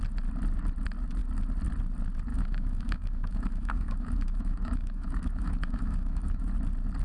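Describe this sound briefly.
Steady wind rush on the microphone of a handlebar-mounted camera on a moving road bike, mixed with tyre and road rumble on tarmac. Scattered small clicks and rattles sound now and then.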